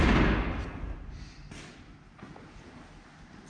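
A cab door of a 1954 Chevrolet pickup slammed shut: one loud bang just after the start, dying away over about a second.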